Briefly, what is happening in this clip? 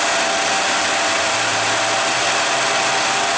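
Ruwac WS2220 portable industrial vacuum running steadily with its hose at a lathe's cutting tool, drawing away nylon chips, together with the metal lathe spinning the nylon workpiece. A steady rushing noise with a steady whine through it, unchanging in level.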